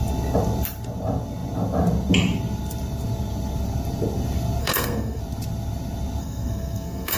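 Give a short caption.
Roasted coffee beans picked by hand out of a small stainless-steel dosing cup, sorting out unwanted beans.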